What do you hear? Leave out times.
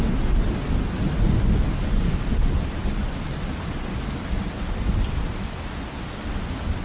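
Steady rainfall with thunder.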